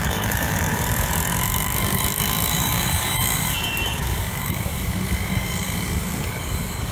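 Busy street traffic: a steady mix of engine rumble and road noise from passing vehicles.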